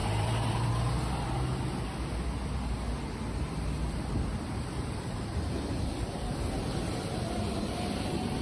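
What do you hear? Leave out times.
City street traffic: buses and cars passing, with a steady road hum.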